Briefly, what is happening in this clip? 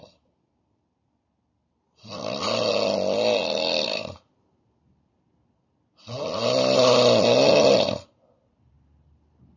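A man snoring heavily in his sleep with his mouth open.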